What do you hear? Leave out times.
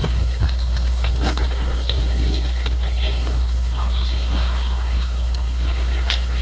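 Steady low electrical hum on the broadcast audio line.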